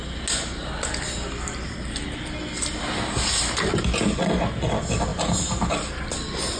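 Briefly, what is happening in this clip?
Small plastic Lego pieces clicking and rattling as they are handled and fitted together.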